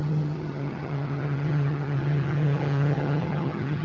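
A steady, low engine hum that grows louder a couple of seconds in and then eases.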